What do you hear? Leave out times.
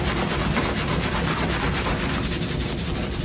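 Fingers rapidly scrubbing shampoo-lathered hair and scalp, making a fast, rhythmic rubbing of foam.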